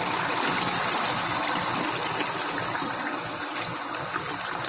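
Coconut milk poured in a thin stream into pork simmering in oil in a wok, a steady trickle over the bubbling of the cooking liquid.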